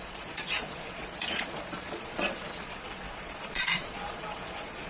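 Metal spatula scraping and clanking against a metal wok while stir-frying vegetables: a few separate strokes, the loudest a quick double clank about four seconds in.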